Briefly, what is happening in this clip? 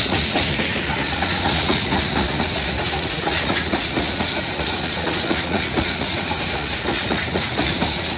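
Goods train of empty coal hopper wagons passing close by at speed: a steady, rapid clatter of wagon wheels over the rail joints.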